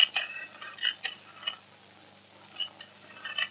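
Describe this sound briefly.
Rotary telephone dial being turned and spinning back.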